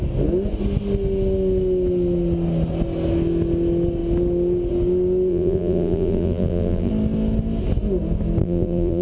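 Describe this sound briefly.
Lotus Elise S1's mid-mounted Rover K-series four-cylinder heard from inside the open cockpit, pulling hard through the gears with sharp pitch drops at each upshift.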